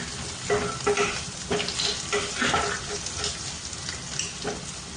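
Wooden spatula stirring and scraping in a nonstick wok, in repeated short strokes, over a light sizzle of cumin seeds, curry leaves and green chilli frying in a little oil.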